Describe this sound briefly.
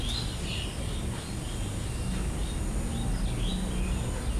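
Small birds chirping and twittering in the background, many short calls throughout, over a low steady rumble.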